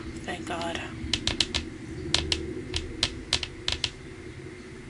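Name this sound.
clicks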